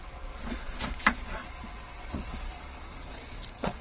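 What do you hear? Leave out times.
A knife cutting the root end off a leek on a wooden chopping board: a few sharp knocks and crunches.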